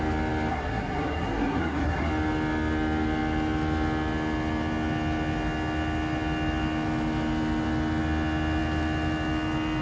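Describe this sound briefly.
Airbus A319's CFM56 turbofan heard from inside the cabin at climb power: a steady drone layered with a stack of steady buzzsaw tones from the fan.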